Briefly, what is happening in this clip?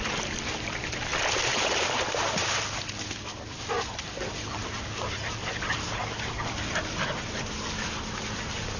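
Labrador puppies whimpering and yipping as they run about.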